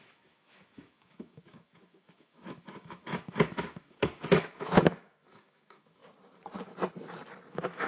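Scissors cutting and scraping at a cardboard and plastic package, with crackling and rustling of the packaging. The noise comes in two busy spells, about three and seven seconds in.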